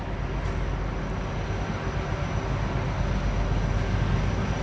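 ČD Cargo class 742 diesel locomotive's six-cylinder diesel engine running as it approaches hauling a freight train: a steady low rumble with a faint high whine, slowly growing louder.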